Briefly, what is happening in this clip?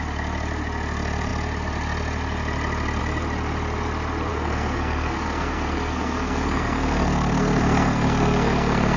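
Eicher 380 tractor's diesel engine running steadily while it pulls a rotavator through a flooded, muddy field.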